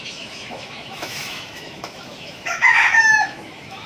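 A rooster crowing once, a single call of under a second about three seconds in, with its pitch dropping at the end.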